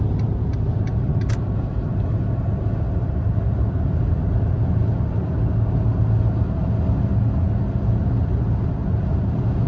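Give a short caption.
Fiat Panda heard from inside the cabin at motorway speed: a steady, loud drone of engine, tyre and wind noise as the car accelerates in gear at around 3,000–3,500 rpm.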